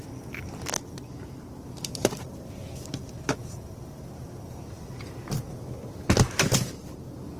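Scattered clicks and knocks from handling things inside an SUV's cabin, with a cluster of louder thumps about six and a half seconds in, over a steady low hum.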